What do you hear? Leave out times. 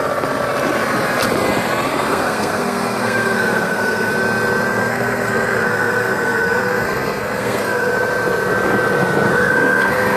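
A 3D-printed mini snow blower on a remote-control snowcat, its motor and impeller whining as it clears snow.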